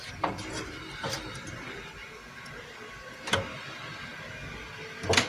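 A handful of faint clicks and light knocks from fingers handling a wire and terminal on a cup sealer's metal frame while reconnecting the cable to its heating element. The sharpest knocks come about three and a half seconds in and just before the end.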